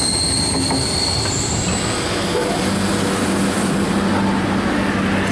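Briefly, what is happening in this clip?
A Sydney Trains electric train pulls out past the platform. Its motors give a steady whine.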